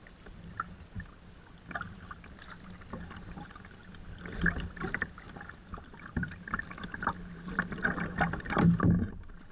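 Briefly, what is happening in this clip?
Kayaks paddling on a river: paddle blades dipping and splashing and water lapping at the plastic hull, with occasional sharp knocks.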